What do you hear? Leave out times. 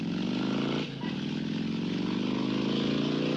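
Motorcycle engine accelerating hard.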